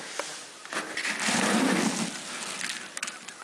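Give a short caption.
Small pieces of wood being handled and stirred by hand in a bucket: scattered light clicks and scrapes.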